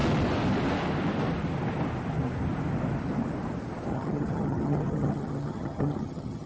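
Thunderstorm: loud rolling thunder with a rush of rain that starts abruptly, rumbles on continuously, and eases off near the end.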